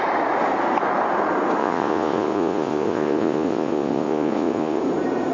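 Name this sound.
curling stone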